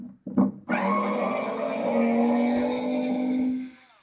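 Small cordless screwdriver motor running steadily for about three seconds, starting about a second in after a few light knocks, its pitch stepping up slightly partway through, as it drives a screw in the carbon-fibre sheet clamped to the CNC bed.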